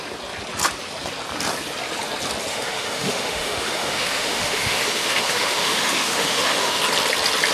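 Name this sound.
water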